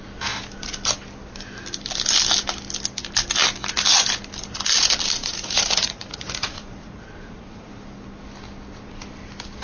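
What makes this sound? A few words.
card pack wrapper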